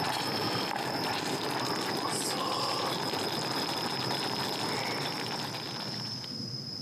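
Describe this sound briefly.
Autumn insects chirring in one steady high trill throughout.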